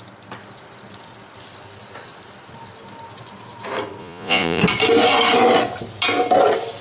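Cooking oil being poured into a pot of sliced raw onions: after a faint stretch, the loud pour starts about four and a half seconds in and goes on in several surges.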